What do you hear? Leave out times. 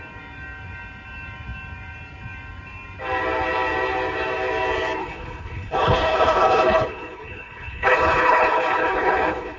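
Nathan K5LA five-chime air horn on an approaching Siemens Charger SC-44 locomotive, blown in a series of blasts.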